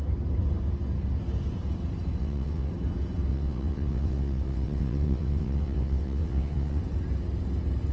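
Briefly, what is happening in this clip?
Alstom Citadis X05 light rail trams moving through a street stop: one passes close by.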